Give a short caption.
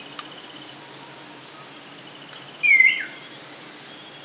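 Tropical forest ambience: a steady high insect drone with scattered bird calls and chirps.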